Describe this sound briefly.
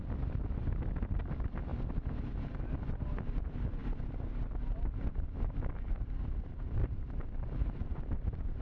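Wind buffeting the microphone on a motorboat running at towing speed, over the boat's steady engine drone and the rush of its wake.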